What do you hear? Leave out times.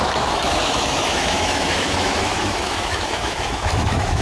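Wind buffeting the microphone: a gusty low rumble under a steady rushing hiss that slowly fades.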